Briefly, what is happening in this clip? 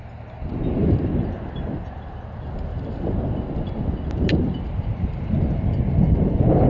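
Wind buffeting the microphone in gusts, a low rumble that swells and fades, with three sharp clicks.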